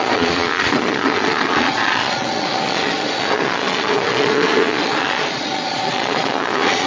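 Motor-driven wooden rotary oil press (a vaagai-wood chekku) running, its pestle grinding coconut in the mortar: a steady mechanical hum with a low swell about every three seconds. The sound cuts out briefly just after the start.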